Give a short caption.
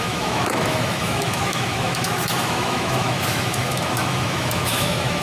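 Scattered metallic clicks and clinks of a ratchet wrench and bolts being worked by hand.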